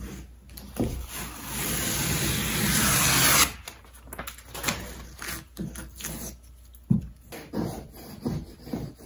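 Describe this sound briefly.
Wallpaper border being peeled off a wall.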